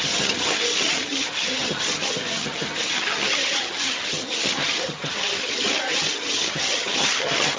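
A cloth wiping down the surface of a padded lash bed in quick back-and-forth strokes, several rubs a second.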